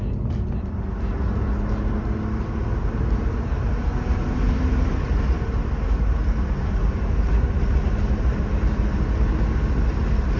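In-cabin sound of a 1993 BMW E36 325is at highway speed: its 2.5-litre straight-six runs steadily at about 4,000 rpm under road and wind noise.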